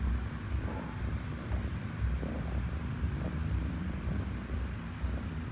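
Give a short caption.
Black-and-white domestic cat purring steadily in a low rumble.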